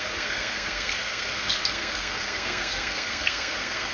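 Samosas deep-frying in hot oil in a wok: a steady sizzle with a few small pops.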